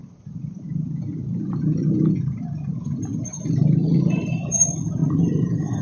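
Busy street traffic: cars and motorcycles running past, swelling about half a second in and loudest around four seconds in.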